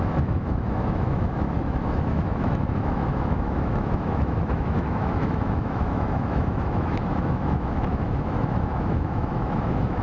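Steady rush of wind and road noise on an action camera's microphone on a moving motorcycle, loud and low, with no distinct engine note.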